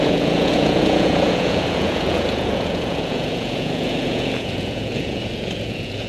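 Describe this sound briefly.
Motorcycle engine running at low speed on a gravel climb, its note rising and falling with the throttle.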